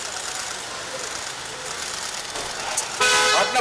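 Steady street background noise, then a vehicle horn honks once, loud and level in pitch, for under a second about three seconds in.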